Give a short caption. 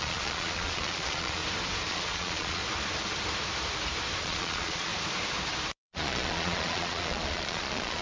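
Waterfall pouring down a narrow rock chute into a shallow pool, a steady rush of water.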